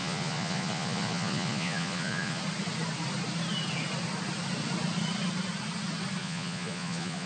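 A steady low engine-like drone under an even hiss, with a few faint high chirps about two and four seconds in.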